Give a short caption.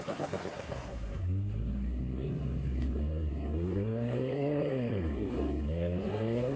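Mitsubishi Lancer Evo IX rally car's turbocharged four-cylinder engine heard from inside the car.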